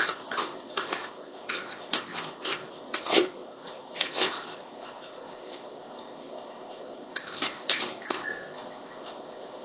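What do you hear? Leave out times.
Close-up eating sounds: chewing and wet mouth clicks, with a fork tapping and scraping a plastic plate of spaghetti.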